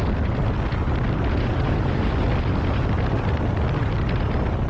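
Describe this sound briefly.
Triumph 900cc motorcycle engine running at a steady road speed, mixed with heavy wind buffeting on the microphone that sets the deep rumble.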